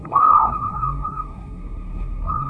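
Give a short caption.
Zebra dove (perkutut) calling.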